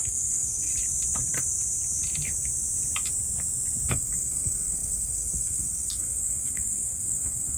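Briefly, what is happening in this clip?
Cat eating from its bowl: faint, scattered small clicks of chewing and licking over a steady high-pitched hiss.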